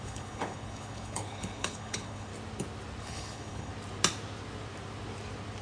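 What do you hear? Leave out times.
A metal utensil clinking and scraping against a ceramic bowl while mashing a banana. It makes irregular sharp clicks.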